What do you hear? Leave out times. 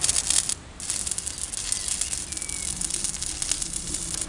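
Electric arc welding on steel: the arc crackles and hisses as rods are welded onto a steel pipe, stopping and starting in uneven runs with short breaks.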